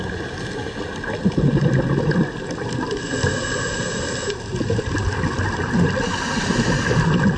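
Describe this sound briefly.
Underwater sound of a scuba dive.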